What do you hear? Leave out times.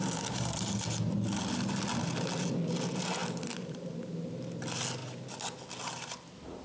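Craft paper rustling and scraping in irregular strokes as it is handled and pressed into place for gluing.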